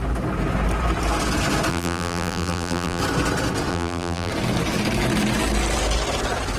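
Spinning cloth brushes of an automatic car wash scrubbing over the car's windshield and side windows, with water spraying, heard from inside the car. Very loud, swelling about a second in.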